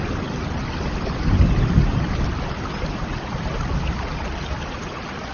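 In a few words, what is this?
thunderstorm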